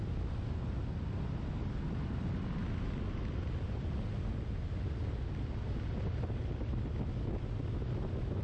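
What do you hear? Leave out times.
Wind noise on a motorcycle-mounted camera microphone at highway speed: a steady, loud rush with no clear engine note standing out.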